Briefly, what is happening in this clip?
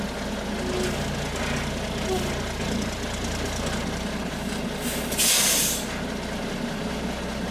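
1982 American LaFrance CTC garbage truck's diesel engine running steadily as the truck reverses slowly.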